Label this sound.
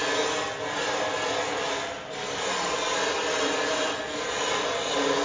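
hand tool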